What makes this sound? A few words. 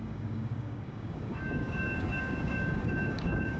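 crossing bell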